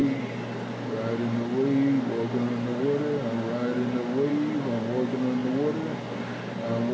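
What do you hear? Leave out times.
Galaxy CB radio receiving: a dense hiss of static over a steady low hum.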